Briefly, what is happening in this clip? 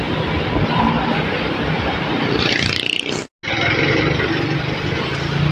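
Motorcycle engine running under a rider on the move, with wind on the microphone and road noise.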